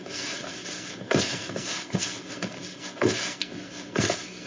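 Hands kneading soft flour dough in a plastic tub: rubbing and squishing, with four soft knocks about a second apart as the dough is pushed against the tub.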